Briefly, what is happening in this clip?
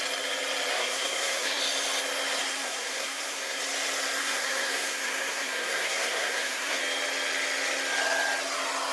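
1962 Electrolux Model C-A commercial canister vacuum running steadily, drawing air through its turbine-driven power nozzle. The owner says it sounds and runs beautifully.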